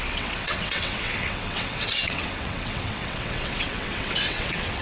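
Metal spatula scraping and clinking against a wok as pieces of fried dried rice are stirred and scooped: a few separate sharp scrapes and clicks over a low steady hum.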